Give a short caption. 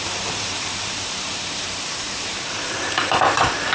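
Potato slices frying in oil in one pan, and diced bacon with onions in another, making a steady sizzle. A few sharp clicks and knocks come from the utensils against the pans.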